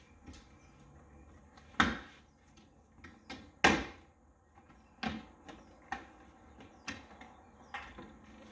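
Plastic trim clips snapping loose as the C8 Corvette's frunk cowl trim panel is pulled up by hand: about six sharp snaps, the two loudest about two and four seconds in, then smaller ones roughly a second apart.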